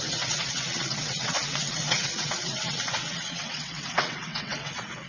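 Oil sizzling under mashed potato and spices in a hot kadai: a steady frying hiss with a few faint taps, thinning out near the end.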